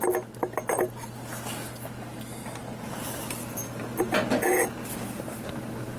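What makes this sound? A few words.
turbo compressor wheel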